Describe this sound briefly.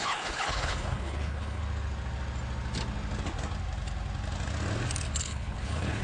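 Motorcycle start-up: a click.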